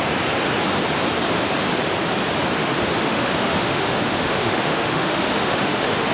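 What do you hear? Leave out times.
Steady, unbroken rush of water from the Thi Lo Su waterfall, a large multi-tiered falls.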